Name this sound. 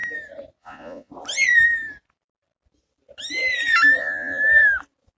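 kitten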